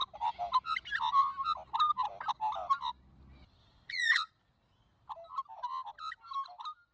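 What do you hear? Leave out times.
Australian magpies singing, carolling and warbling. A run of rich notes that glide up and down.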